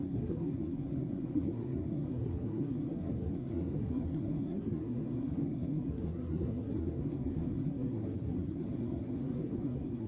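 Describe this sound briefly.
Steady low rumble inside an airplane cabin during the climb after takeoff: engine and airflow noise.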